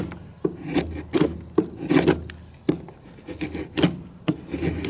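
Knife shaving thin curls off a hard cedar stick: quick repeated rasping strokes of a Scandi-ground blade through the wood, two or three a second.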